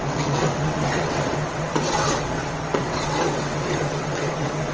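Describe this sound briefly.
Metal ladle stirring and scraping around an aluminium karahi as chilli powder and onion paste fry in oil.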